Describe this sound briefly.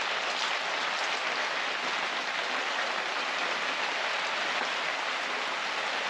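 Steady rush of water pouring into a bucket as it fills.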